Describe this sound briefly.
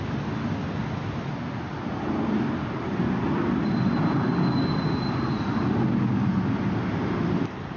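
Steady low rumble of city traffic.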